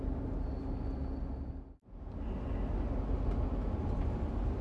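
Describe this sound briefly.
Lorry cab interior noise while driving.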